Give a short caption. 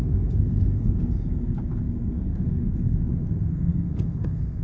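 Car driving through city streets: a steady low rumble of engine and tyres on the road.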